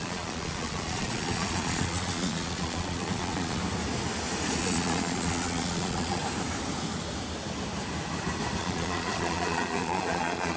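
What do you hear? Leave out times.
Freight cars of a mixed freight train, tank cars and covered hoppers, rolling past close by: steel wheels on the rails making a steady, loud rolling noise that swells and eases slightly as the cars go by.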